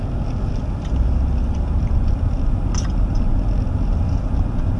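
Road and engine rumble inside a moving car's cabin, a steady low drone that grows a little louder after about a second and a half, with a couple of faint clicks.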